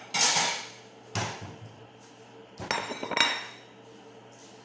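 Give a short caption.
Kitchenware being handled: irregular sharp knocks and clinks of dishes as they are taken out and a plate is set down on the counter, over a steady low hum.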